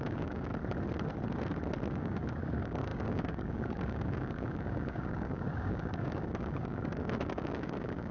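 Steady wind noise buffeting the microphone, over a low rumble from a moving vehicle.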